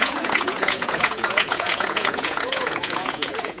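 Small crowd applauding with many scattered hand claps, while people talk over it.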